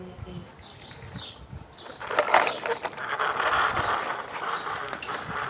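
Plastic toy truck loaded with toy cars, pulled by a string, rolling and rattling over a rough wooden plank. It gets louder about two seconds in. Before that there are a few short bird chirps.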